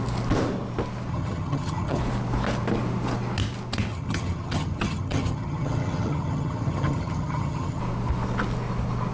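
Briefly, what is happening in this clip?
Large mass of pizza dough being handled on a stainless-steel table.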